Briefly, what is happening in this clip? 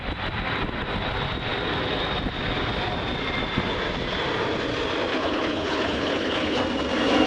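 Airbus A320-family jet airliner climbing out overhead, its engines roaring with a high whine that slowly falls in pitch as it passes.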